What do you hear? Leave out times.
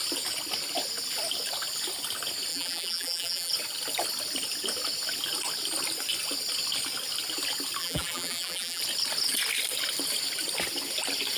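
Muddy pond water sloshing and trickling around a man wading waist-deep, feeling for fish by hand and with a dip net. A few sharper splashes or knocks stand out.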